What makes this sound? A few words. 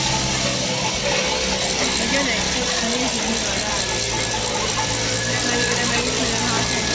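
horn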